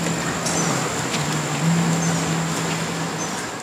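Outdoor insect chorus: a steady high-pitched trill over a broad hiss, with a few short high chirps and a low hum that comes and goes. The sound drops away sharply at the very end.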